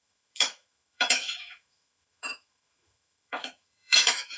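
Metal spoon clinking against dishes while sausage and shrimp are served onto a plate: about six separate clinks, the loudest a quick cluster near the end.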